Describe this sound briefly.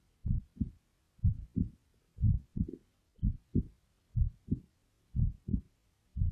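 A human heartbeat picked up through a toy stethoscope.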